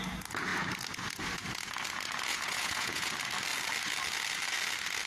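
Firecrackers and fireworks crackling in a dense, continuous rattle of rapid pops over a steady hiss of spraying sparks, growing louder about two seconds in.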